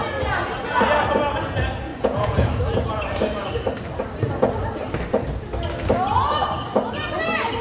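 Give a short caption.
Floorball play on an indoor court: repeated sharp clicks and knocks of plastic sticks striking the hollow plastic ball and each other.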